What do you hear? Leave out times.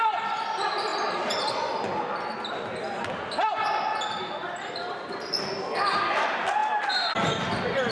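Basketball game sounds in a gymnasium: many indistinct voices of spectators and players calling out over one another, with a basketball bouncing on the court floor.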